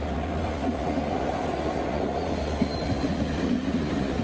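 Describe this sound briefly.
Slow-moving Class 67 diesel locomotive, with its two-stroke V12 engine, hums as it draws in and passes.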